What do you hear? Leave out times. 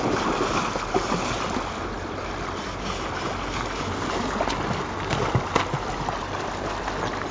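River current running over stones in the shallows, with splashing as a hooked chinook salmon is brought in and landed at the water's edge.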